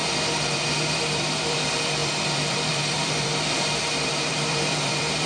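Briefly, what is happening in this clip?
Airbus A320's IAE V2500 turbofan engines running at idle with a steady high whine and hum as the airliner taxis in.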